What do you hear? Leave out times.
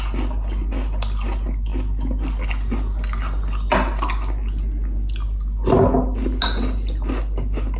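Close-up chewing and crunching of food eaten by spoon from a bowl, with a few sharper knocks of the spoon against the bowl.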